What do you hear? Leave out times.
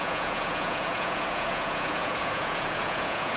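Mercedes-Benz fire truck diesel engine idling steadily.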